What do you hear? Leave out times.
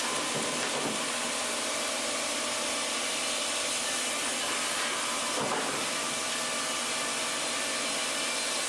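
Chain-saw cutting unit of a PRINZ PC120 package cross-cut line running steadily as its bar cuts down through a stacked package of sawn timber boards.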